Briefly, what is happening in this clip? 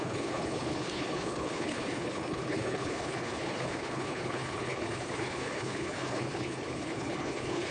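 Homemade lathe rig turning a glue-applicator roller, running with a steady mechanical hum.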